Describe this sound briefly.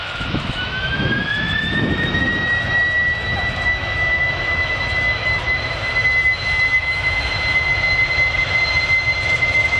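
Boeing 747-400F's four turbofan engines spooling up to takeoff thrust.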